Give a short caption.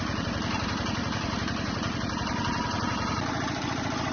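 Wood lathe running steadily while a hand-held chisel cuts into a large spinning wooden blank: a continuous motor hum under the scrape of the cut. The sound shifts abruptly a few times, where the footage is cut.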